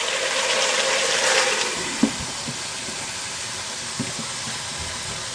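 Beet, carrot and potato stew sizzling and steaming in a pot, a soft steady hiss that eases about one and a half seconds in, with a few small soft knocks.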